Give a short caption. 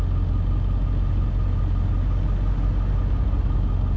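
Car driving: a steady low engine and road rumble.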